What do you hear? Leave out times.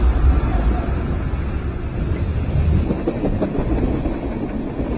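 Freight train passing close by: the rumble of BNSF diesel locomotives gives way to tank cars and container cars rolling over the rails with wheel clatter.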